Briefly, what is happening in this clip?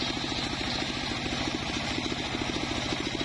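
A homemade engine-driven circular sawmill (serkel) running steadily as its large blade cuts through mahogany logs.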